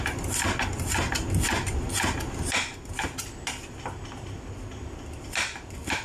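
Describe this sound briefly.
A kitchen knife slicing carrot into matchstick strips on a wooden cutting board.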